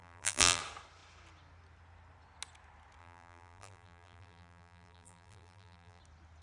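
Flintlock musket's lock snapping as the trigger is pulled, followed at once by a short burst of burning powder that dies away within half a second. The musket misfires, something that happens in damp weather. A few faint clicks of the lock being handled follow.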